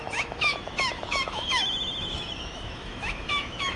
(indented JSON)
{
  "title": "United States Minor Outlying Islands - Laysan albatross dancing ...",
  "date": "1997-12-27 11:15:00",
  "description": "Laysan albatross dancing ... Sand Island ... Midway Atoll ... calls and bill clapperings ... open Sony ECM 959 one point stereo mic to Sony Minidisk ... warm ... sunny ... blustery morning ...",
  "latitude": "28.22",
  "longitude": "-177.38",
  "altitude": "14",
  "timezone": "Pacific/Midway"
}